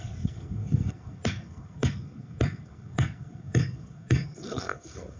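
A hatchet pounding a stake into the ground at the corner of a tarp shelter: six sharp knocks about half a second apart. Tarp fabric rustles before and after.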